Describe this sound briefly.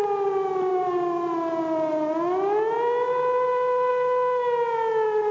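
Civil defence siren wailing.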